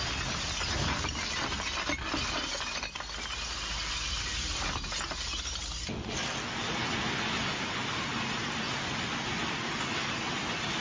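Glass bottles clattering, clinking and shattering against each other in a dense, continuous crunch of breaking glass. About six seconds in it changes to a steadier, hissing clatter of broken glass.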